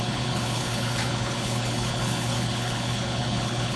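A steady low hum, as from a motor running in the background, faint and unchanging throughout.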